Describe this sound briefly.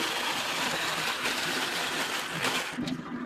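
Corded DeWalt jigsaw cutting through thick, dense ipe hardwood along a curve. It runs at a steady level, with several short breaks.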